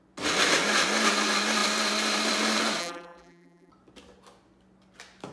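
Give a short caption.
Single-serve personal blender running, blending frozen strawberries and other fruit with water into a smoothie.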